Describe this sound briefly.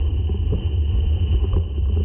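Strong wind buffeting the microphone while windsurfing at speed, with rushing water and spray and many short knocks as the board slaps across chop. A steady high whine runs through it.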